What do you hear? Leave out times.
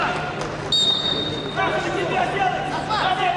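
Voices calling out and shouting in a sports hall during a wrestling bout.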